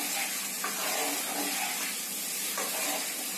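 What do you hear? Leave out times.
Garlic frying in hot oil in a metal kadhai, sizzling steadily as a spatula stirs and scrapes it, with a few sharp knocks of the spatula against the pan.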